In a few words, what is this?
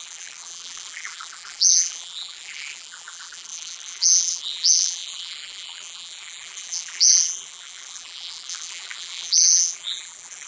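bird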